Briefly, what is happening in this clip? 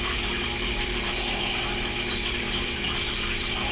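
Aquarium pump running steadily: a constant motor hum with the rush of moving water.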